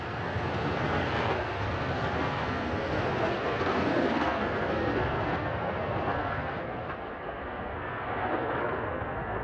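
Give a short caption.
Mitsubishi F-2B fighter's single F110 turbofan at high power through a touch-and-go, a loud continuous jet roar.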